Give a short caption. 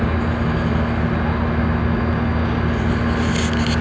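Newborn kittens mewing.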